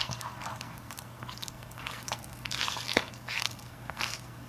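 Spoon stirring a thick paste of Aztec clay (calcium bentonite) and apple cider vinegar in a container: a run of irregular wet squelching, scraping strokes.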